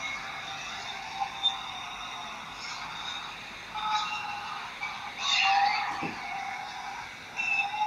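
Shouting and screaming heard over a phone call through the phone's loudspeaker, thin and tinny, swelling louder about three and a half and five and a half seconds in.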